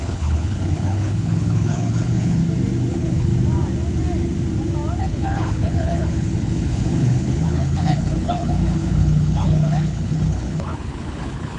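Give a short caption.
Ford Transit minibus engine idling with a steady low rumble, while people talk faintly in the background.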